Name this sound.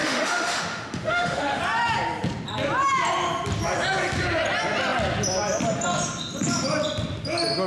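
basketball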